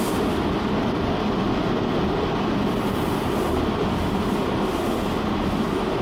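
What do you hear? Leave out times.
Car driving on a highway in heavy rain: a steady rumble of tyres and rain.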